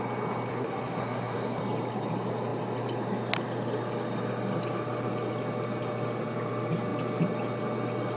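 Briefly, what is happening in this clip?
Steady trickling and bubbling of water in a goldfish fry tub, with a low steady hum underneath.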